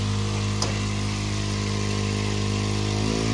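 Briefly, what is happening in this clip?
Small Honda petrol engine of a WX10 water pump running steadily.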